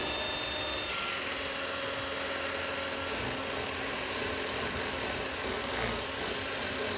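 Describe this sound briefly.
Cordless drill running steadily, spinning a rubber-finger quail plucker while a scalded quail is held against the fingers to strip its feathers. The motor's whine holds one pitch.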